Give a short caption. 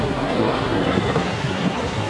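Muddy, flood-swollen creek rushing and splashing through small rapids around a stand-up paddleboard riding down it, with wind buffeting the microphone.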